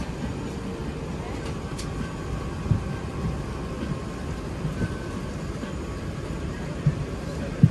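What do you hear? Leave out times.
Steady low drone of an Airbus A380 cabin in flight.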